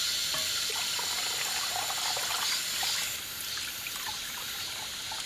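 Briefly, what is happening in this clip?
Water running from a garden hose into a water-filled earthenware basin.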